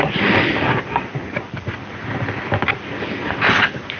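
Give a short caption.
Hands handling and sliding a piece of lino on a board: irregular light scrapes, rustles and small taps, with a few sharper clicks.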